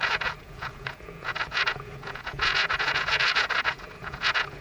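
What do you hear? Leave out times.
Kayak paddle strokes.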